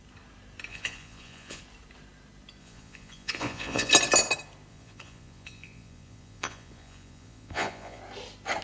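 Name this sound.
hand tools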